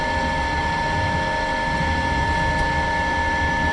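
Scanima 25-litre pilot high-shear mixer running steadily: an even mechanical hum with a constant high-pitched whine.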